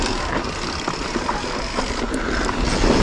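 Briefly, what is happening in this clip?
Mountain bike rolling down a dry dirt trail: tyres running over dirt and small stones, with scattered clicks and knocks from the bike, and wind buffeting the chest-mounted camera microphone. It grows louder as speed builds.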